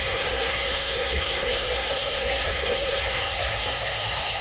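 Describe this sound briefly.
Water spraying from a garden hose nozzle into empty aluminium soda cans, filling them.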